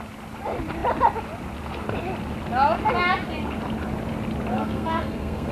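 Young children's voices calling out in a swimming pool: a few short, high, wavering cries about a half, two and a half and four and a half seconds in, over a steady low hum.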